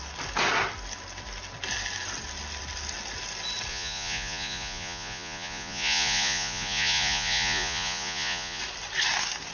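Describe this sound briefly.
Butter melting and sizzling in a small saucepan on an electric hob.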